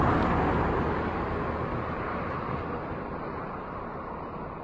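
WLtoys 124017 1/12 brushless RC car speeding away on a paved road, its motor and tyre noise fading steadily as it recedes.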